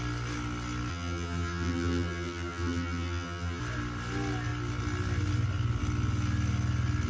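Electric polishing motor running steadily with a spinning buffing wheel, buffing a watch case held against it. The hum grows louder, with a fast flutter, about five and a half seconds in.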